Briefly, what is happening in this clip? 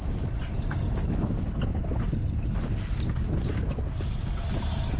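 Steady wind noise buffeting the microphone on an open boat at sea, heaviest in the low end, with a few faint ticks.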